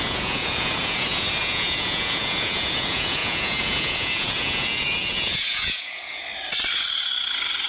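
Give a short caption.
Handheld electric marble cutter grinding through a red marble strip: a loud, steady, harsh whine.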